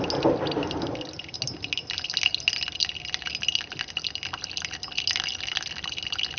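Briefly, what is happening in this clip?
Brewed coffee dripping and trickling from a paper drip bag into a mug as hot water is poured from a gooseneck kettle: a rapid patter of fine drips over a thin, steady ringing.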